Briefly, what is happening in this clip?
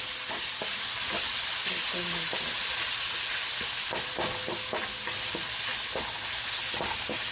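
Chopped bacon sizzling in a metal wok as it renders its fat, with a steady high hiss. A wooden spatula stirs it, scraping and knocking against the pan now and then.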